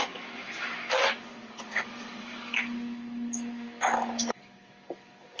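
Metal hand tools and a small perforated metal lamp ring being handled and set down on a wooden workbench: a string of sharp clicks and clinks, the loudest about half a second in. A faint steady hum under them cuts off suddenly about four seconds in, after which there are only a few light ticks.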